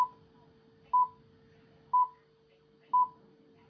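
BBC Radio 4's Greenwich Time Signal, the pips, received on the FM radio of a 1978 Hitachi P-27FM TV-radio and played through its speaker: four short beeps of one pitch, one a second, counting down to the hour, with the fifth just starting at the end. A faint steady hum runs underneath.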